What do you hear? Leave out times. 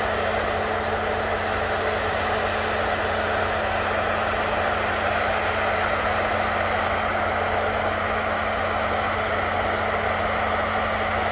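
Light-decorated freight train rolling past at night.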